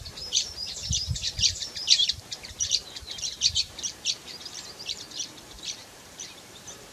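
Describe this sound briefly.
Sparrows chirping.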